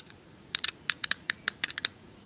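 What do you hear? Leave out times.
Fidget cube's five-button face being pressed: a quick, irregular run of sharp plastic clicks.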